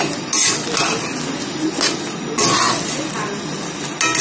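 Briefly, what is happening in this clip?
Mashed-potato filling being stirred and scraped around a frying pan, with a quiet sizzle of oil; the utensil scrapes against the pan at irregular moments. The filling is being cooked down until fairly dry.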